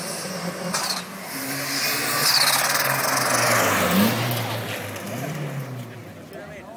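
Renault 5 GT Turbo accelerating hard through the gears and driving past, its engine note stepping at a gear change and swelling to a peak midway before fading. Sharp cracks are heard at about a half and two seconds in.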